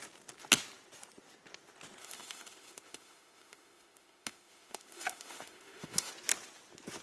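Scattered sharp snaps and knocks, the loudest about half a second in, over light rustling of dry leaves and twigs underfoot: footsteps moving through forest leaf litter.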